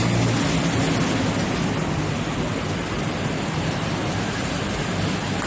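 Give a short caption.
Steady rushing noise of heavy rain, with a low steady hum underneath.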